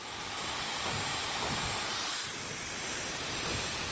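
Handheld hair dryer blowing steadily while drying hair: a rushing hiss of air with a faint high whine from its motor.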